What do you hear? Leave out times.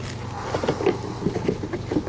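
Scattered clinks and knocks of kitchen utensils and containers being handled on a countertop.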